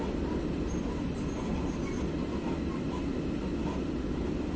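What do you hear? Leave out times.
ALe642 electric multiple unit running along the line, heard from inside the carriage: a steady rumble of wheels on rails.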